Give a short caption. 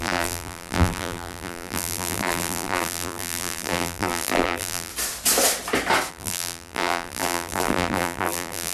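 A wooden spatula scraping and knocking crinkle-cut fries off a foil-lined baking tray into a plastic bowl, a run of short scrapes and clatters.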